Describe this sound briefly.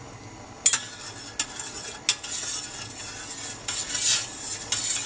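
Metal spoon stirring liquid in a stainless steel saucepan, scraping and clinking against the pan in irregular runs with short pauses.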